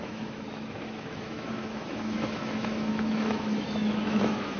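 Outboard motors on a center-console powerboat running at speed: a steady drone over a rushing hiss, growing louder about halfway through.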